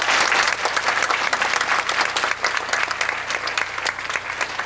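Audience applauding, many hands clapping together; the clapping is dense at first and thins out toward the end.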